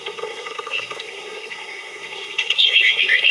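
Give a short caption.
Little friarbird calling.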